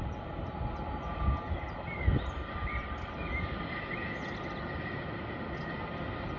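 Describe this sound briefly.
A ZSSK Cargo electric locomotive approaching along the track.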